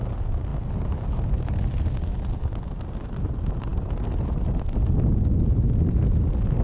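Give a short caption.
Wind rushing over the camera microphone under an open parachute canopy.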